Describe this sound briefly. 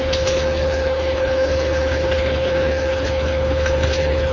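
Scattered, irregular computer keyboard keystrokes over a loud, steady electrical hum with a constant whining tone.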